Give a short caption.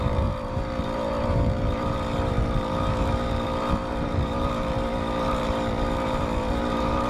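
80cc two-stroke motorized-bicycle engine running steadily at cruising speed, with wind buffeting the microphone.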